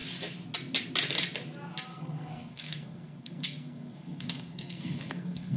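Blue toy compound worked between the hands, squeezed and pulled apart, giving irregular crackly clicks and snaps.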